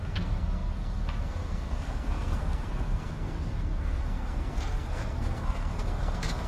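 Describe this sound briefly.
Street traffic: cars and trucks passing on a town road over a steady low rumble.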